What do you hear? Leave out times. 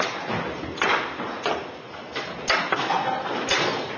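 Chess pieces being set down on a board and a chess clock being struck in a quick game.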